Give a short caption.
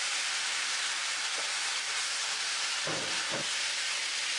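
Marinated pork pieces sizzling steadily in hot rendered pork fat in a grill pan as they are turned with a spatula.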